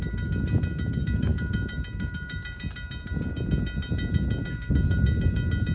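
RACO mechanical crossing bell ringing fast, a rapid even run of strikes with a steady ringing tone, sounding the crossing's warning for an approaching train.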